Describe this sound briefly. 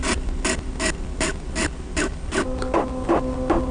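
Bambu Lab A1 3D printer's stepper motors and toolhead running the motor noise cancellation calibration.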